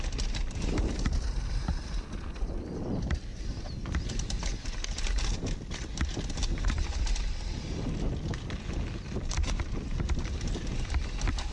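Downhill mountain bike running fast down a dry dirt trail: tyres rolling over loose dirt and stones, with constant rattling and clicking from the bike over the bumps. Heavy wind rumble on the action camera's microphone.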